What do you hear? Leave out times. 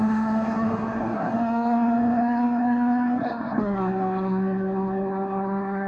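Honda Civic Si with a B16A2 1.6-litre DOHC VTEC four-cylinder and an aftermarket cat-back exhaust, accelerating hard away down the road.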